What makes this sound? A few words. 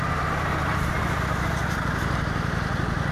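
motorcycle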